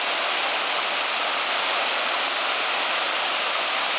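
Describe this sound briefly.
Multi-step waterfall pouring down rock ledges into its plunge pool: a steady, unbroken rush of falling water.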